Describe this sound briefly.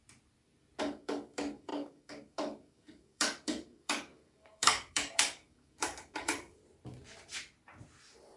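Controls on a Sony TA-F7 amplifier's front panel being worked by hand: the attenuator knob and the other knobs and lever switches click through their detents. The clicks come in runs of several quick clicks.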